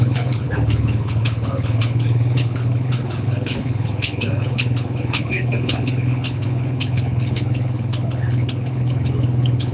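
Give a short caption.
Motorcycle engine running steadily at low speed.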